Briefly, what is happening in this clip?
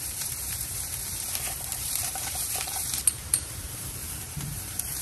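Onions and red bell pepper strips sizzling in hot oil in a nonstick frying pan.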